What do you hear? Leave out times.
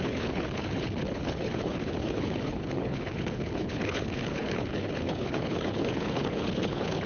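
Motorcycle riding at speed.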